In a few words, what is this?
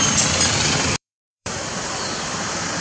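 background noise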